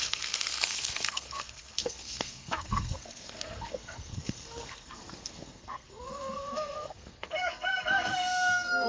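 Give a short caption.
A flock of chickens clucking.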